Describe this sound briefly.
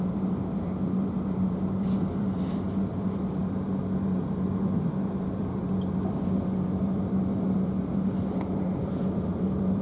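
Interior running noise of a South Western Railway Class 444 Desiro electric multiple unit travelling at speed: a steady hum over a rumble from the wheels and track, with a few short clicks.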